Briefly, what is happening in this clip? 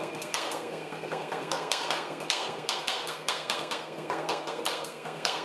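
Two metal spatulas rapidly chopping and scraping ice cream on the steel cold plate of a rolled-ice-cream machine: a fast clatter of metal taps in bursts.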